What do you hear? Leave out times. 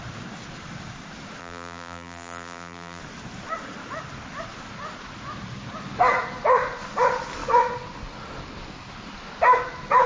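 Hunting dogs barking.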